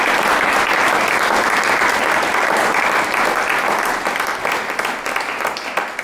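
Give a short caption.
Concert audience applauding.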